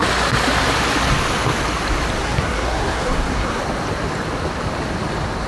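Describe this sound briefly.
Water splashing down a small artificial waterfall over a stone wall into a channel.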